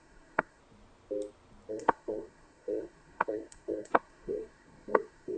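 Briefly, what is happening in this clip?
Sharp clicks of chess pieces being moved in an online chess game.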